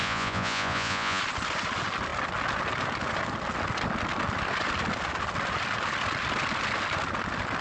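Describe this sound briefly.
Passenger express train running at high speed, heard from beside a coach: a steady rush of wheels on the rails mixed with wind, swelling briefly a few times.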